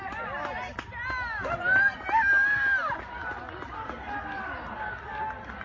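Spectators shouting and cheering on runners coming in to the finish, several voices overlapping, with a loud drawn-out shout about one and a half to two and a half seconds in.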